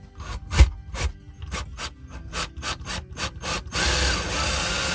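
Hart cordless drill driving a test screw into an RV wall panel: a run of short sharp strokes, about three a second, then from about four seconds in the drill runs steadily. The screw is a probe for a hidden metal beam before cutting with a hole saw.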